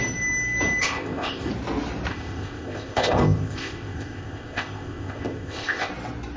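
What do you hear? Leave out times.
An over-the-range microwave's door is pulled open.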